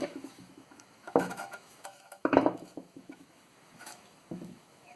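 Handling noise of small metal parts and a screwdriver against a wooden saw handle on a wooden workbench: five or so separate clicks and knocks, the loudest about two seconds in, thinning out toward the end.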